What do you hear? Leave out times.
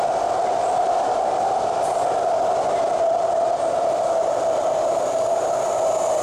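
Steady running noise inside an MTR C-Train metro car travelling at speed, with a constant hum throughout.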